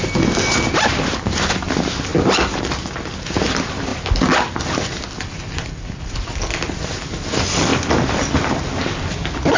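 A zipper pulled in several short strokes, with a louder pull near the end.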